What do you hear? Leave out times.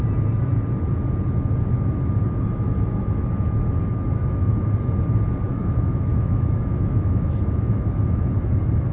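Airliner cabin noise in flight, heard at a window seat on the descent towards landing: a steady low rumble of engines and airflow, with a thin steady tone above it.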